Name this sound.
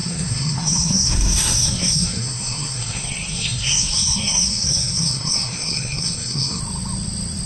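bird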